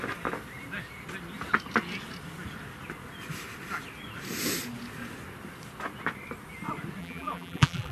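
Sounds of a football match in progress: scattered distant shouts from players on the pitch, with a few short sharp knocks about one and a half seconds in.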